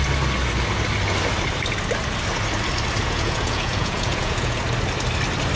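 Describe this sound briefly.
Water running and trickling across wet garden soil, steady throughout.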